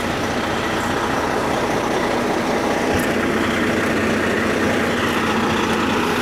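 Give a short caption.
Fire engine idling with a steady low hum.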